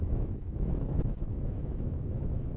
Neuer Wind im Brauquartier
Aus der Serie "Immobilien & Verbrechen". Aufenthaltsqualität im neuen Brauereiquartier.
Keywords: Gentrifizierung, St. Pauli, NoBNQ - Kein Bernhard Nocht Quartier, Brauereiquartier.